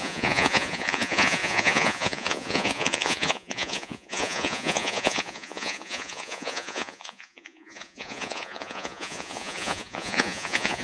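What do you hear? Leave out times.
Clear plastic bag crinkling and rustling right at the microphone as a hand rummages inside it around a packet of groundbait.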